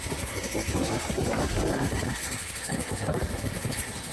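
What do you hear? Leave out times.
A large engine running steadily.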